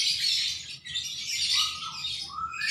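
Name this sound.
bird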